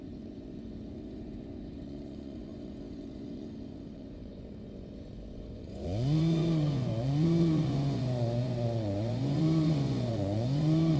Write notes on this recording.
wood cutting with a chainsaw, the city, the country & me: august 3, 2011